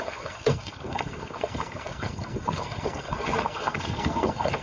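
Water splashing and lapping against a plastic sit-on-top kayak as it is paddled, with a single sharp knock less than a second in.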